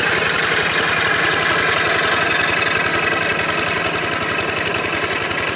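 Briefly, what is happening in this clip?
Old Kubota walking (hand) tractor's single-cylinder diesel engine running steadily under load, pulling cage wheels through the mud of a flooded rice paddy.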